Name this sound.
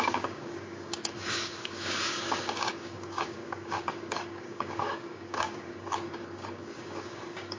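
clicking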